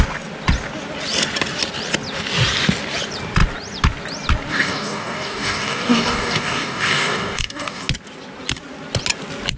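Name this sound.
machete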